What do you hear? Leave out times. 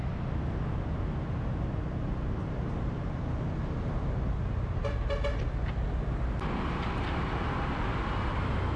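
Heavy road traffic.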